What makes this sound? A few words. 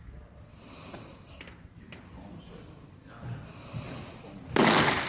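catcher's mitt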